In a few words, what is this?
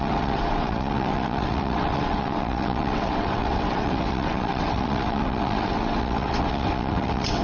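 hum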